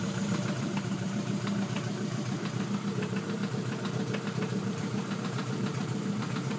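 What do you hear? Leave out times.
Honda LS/VTEC hybrid four-cylinder engine idling steadily with a fast, regular knock in time with the engine, which the owner suspects is rod knock but is not sure.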